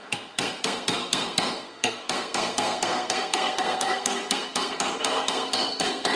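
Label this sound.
hammer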